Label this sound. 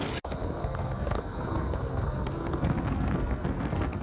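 motorcycle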